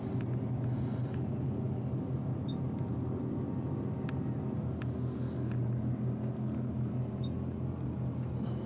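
Outboard motors on small boats running steadily under load, towing a grounded sailing yacht off the mud; a low, even engine drone.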